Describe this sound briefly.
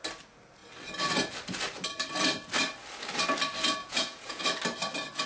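Metal spoon stirring and knocking around a ceramic bowl, with quick repeated clinks and scrapes against the sides.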